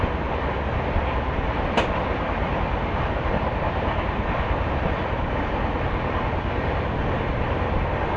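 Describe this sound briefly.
Passenger train coach running along the track, heard from its open doorway: a steady rumble of wheels on rails with rushing air.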